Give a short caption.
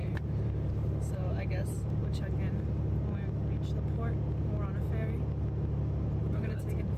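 Steady low drone of a coach bus's engine and road noise heard from inside the passenger cabin, unchanging throughout, with voices talking quietly over it.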